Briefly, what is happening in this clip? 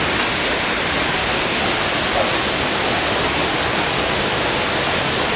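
Steady night rainforest ambience: a dense, even hiss with a thin, high, steady whine of night insects over it.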